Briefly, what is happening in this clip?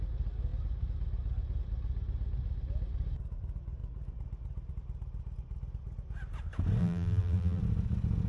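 Motorcycle engines running, a steady low rumble.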